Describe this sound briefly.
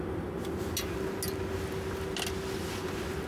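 Steady electrical hum of a stopped TGV power car's cab.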